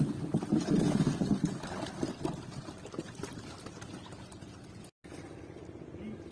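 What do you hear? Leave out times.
Indistinct voices of people working, over water splashing and trickling in a shallow pond.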